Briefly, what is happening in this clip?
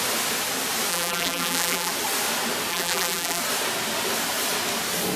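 High-pressure water jet from a spray gun on a long lance wand hitting the side panels of a semi-trailer.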